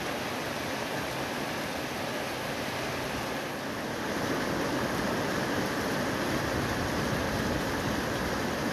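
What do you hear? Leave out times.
Heavy rain falling steadily, a dense, unbroken hiss.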